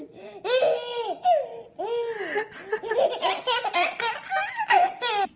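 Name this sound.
baby laughter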